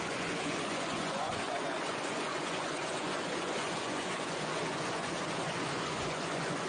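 Shallow rainforest stream running and trickling over mossy boulders and small cascades, a steady rush of water.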